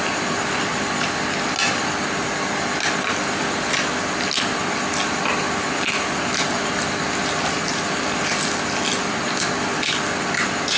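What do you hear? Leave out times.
Eating instant noodles from a pan: short clicks of metal tongs and a plastic rice ladle against the pan and each other, scattered through with chewing between.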